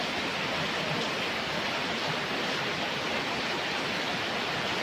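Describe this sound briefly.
Heavy tropical rain pouring down in a steady, even hiss.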